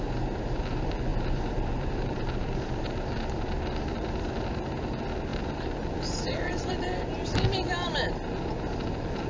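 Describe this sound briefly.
Steady road and tyre noise inside a car at highway speed, picked up by a dashcam.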